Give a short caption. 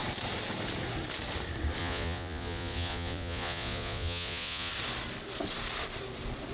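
Thin plastic bags and sheeting crinkling and rustling as gloved hands handle them.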